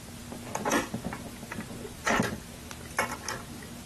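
A few faint, sharp clicks against near silence: metal tweezers popping the front I/O ports' flex-cable connectors off a Mac mini logic board. The clearest click comes about a second in, a close pair a little past two seconds, and fainter ticks follow.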